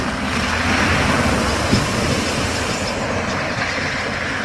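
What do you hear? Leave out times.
Cars driving through a flooded ford, their tyres throwing up sheets of spray over a low engine sound and wind on the microphone. The splashing swells several times, and the sound changes abruptly between crossings.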